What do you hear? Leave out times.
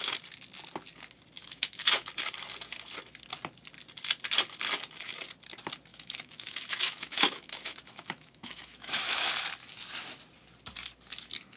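Trading card packs (2023 Panini Contenders football hobby packs) being torn open, their wrappers crinkling, and cards slid and shuffled through the hands. It is a steady run of short scratchy rustles.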